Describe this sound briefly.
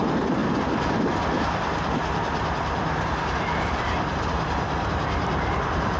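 Union Pacific diesel-electric freight locomotives running as the train moves off, a steady engine rumble with wheel and rail noise.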